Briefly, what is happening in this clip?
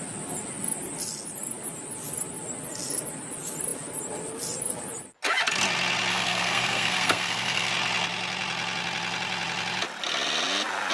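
Steady engine-like running sounds of miniature model tractors, in several abrupt edited clips.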